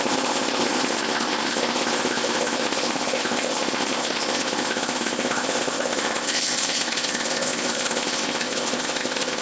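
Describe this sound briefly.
Stationary engine driving a small wood sawmill, running steadily with a fast knocking beat.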